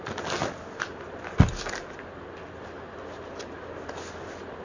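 Clear plastic packaging bag crinkling as a folded suit is pulled out of it, then a single dull thump about one and a half seconds in, followed by quiet, faint handling of the fabric.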